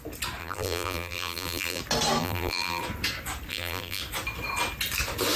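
Two people eating noisily, chewing and slurping a spicy baby-octopus and noodle stew, with metal spoons and chopsticks clicking against the bowls and tray. A short ringing clink about two and a half seconds in; the loudest slurp comes near the end.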